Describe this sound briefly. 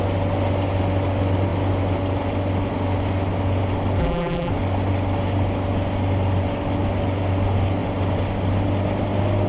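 Bass boat's outboard motor running steadily underway, a low, even drone over a hiss of wind and water.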